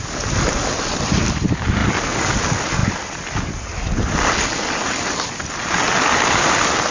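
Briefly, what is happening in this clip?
Skis carving turns on a groomed snow piste, with wind on the microphone.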